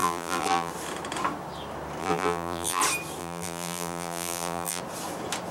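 Kerosene heater's sheet-metal parts clinking and scraping as the burner and chimney assembly is worked down to seat properly: a handful of sharp clinks, the loudest about two and a half seconds in.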